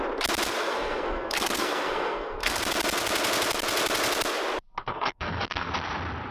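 Soviet DP-27 light machine gun firing 7.62x54R in bursts of automatic fire: the end of one burst, two bursts of about a second each, then a longer burst of about two seconds. About four and a half seconds in, a few sharper cracks follow, and the echo dies away.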